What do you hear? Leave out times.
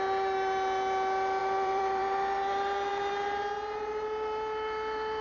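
Table-mounted router with a 3/8-inch rabbeting bit, running steadily while cutting a rabbet along walnut stock fed against the fence.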